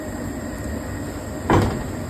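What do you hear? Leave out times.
Cooked chicken pieces tipped from a glass bowl into a pan of thin gravy.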